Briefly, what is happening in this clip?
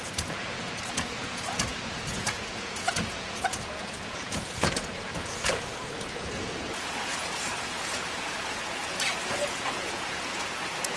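Trials bicycle hopping and landing.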